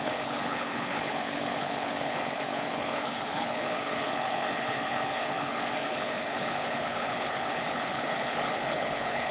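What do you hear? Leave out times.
Air compressor running steadily with a hum of several tones.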